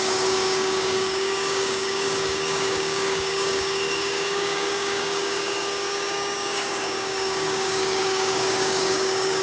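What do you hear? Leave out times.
Hoover Elite-style upright vacuum cleaner with a direct-air motor running steadily in tool mode, drawing air through its hose and wand on carpet: a steady motor whine over rushing air.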